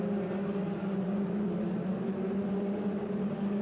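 Formula 2 stock car engines running at racing speed around the oval, a steady drone.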